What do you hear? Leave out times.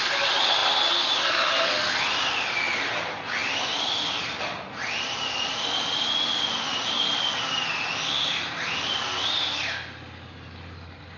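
Handheld angle grinder grinding the edge of a stone stair tread, its high whine wavering as the disc bites.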